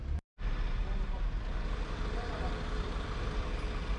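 A steady low mechanical rumble, broken by a brief moment of complete silence about half a second in where the recording cuts out.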